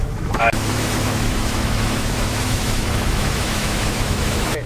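A Yamaha 200 outboard boat runs underway with a steady low engine hum under a wash of water rushing past the hull and wind on the microphone. It starts about half a second in and cuts off abruptly a little before the end.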